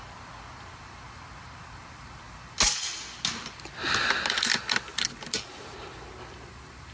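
A single sharp shot from a .25 calibre Rapid Air Weapons pre-charged pneumatic air rifle about three seconds in, followed over the next two seconds or so by a run of smaller clicks and rattles.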